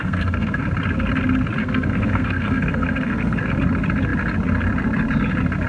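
Small electric motor of a rotating display turntable running steadily: an even mechanical hum with faint, rapid ticking.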